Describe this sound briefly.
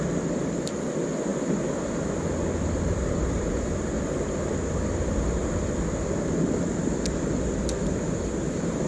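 Steady low rumbling outdoor noise with a thin steady high hiss over it, broken by a few faint ticks.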